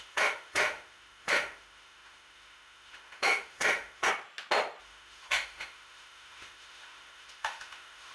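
Wood cracking at a fire as it is being lit: a string of sharp, loud cracks, each ringing briefly, about nine in all, coming in two irregular clusters with a last one near the end.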